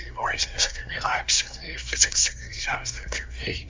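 Whispered speech only: a man whispering numbers in a steady count, with crisp hissing consonants.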